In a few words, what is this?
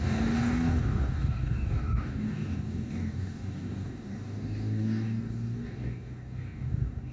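vehicle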